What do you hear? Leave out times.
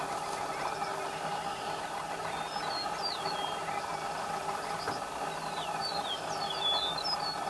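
Greater prairie chickens booming: a steady, low humming drone, with short, high, falling bird calls over it several times.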